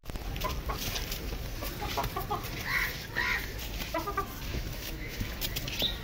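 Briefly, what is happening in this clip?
Chickens clucking, a few short calls scattered through.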